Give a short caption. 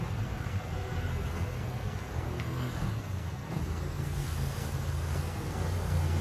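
An old Jeep pickup's engine running hard as the truck ploughs through deep mud and water.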